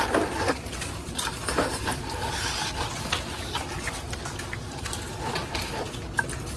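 Small scattered clicks and rustles of thin black ash splints being handled on a woven basket, over a low steady room hum.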